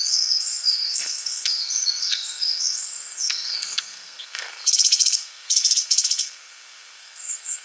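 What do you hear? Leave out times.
Small songbirds chirping and twittering in quick, high runs of notes.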